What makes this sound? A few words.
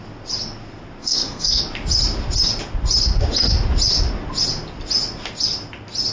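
bird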